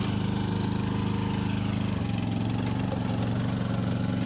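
Small engine of a tracked mini excavator running steadily, its note shifting slightly about two seconds in as the machine is worked.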